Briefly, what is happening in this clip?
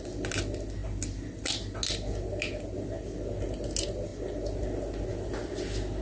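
Quail egg shell being cracked and picked open by fingers: a run of small sharp cracks and clicks.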